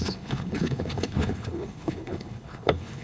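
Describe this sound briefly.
Newborn Great Dane puppies squeaking in short, wavering cries.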